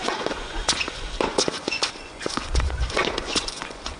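Tennis racket strikes and ball bounces on a hard court during a rally: a series of sharp pops, the loudest two nearly three seconds apart, with fainter hits and bounces between.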